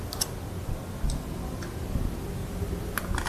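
Bonsai scissors snipping at a wired branch: a string of short, sharp clicks, bunched closer together past two and a half seconds in, over a low steady rumble.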